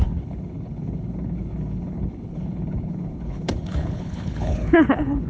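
A single sharp splash on the lake surface about three and a half seconds in, as an animal hits the water near the shore, over a low steady rumble. A brief exclaimed voice follows about a second later.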